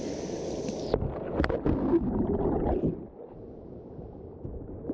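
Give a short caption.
Whitewater rushing.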